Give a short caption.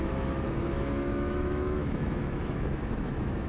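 Ducati Panigale V4's V4 engine under way.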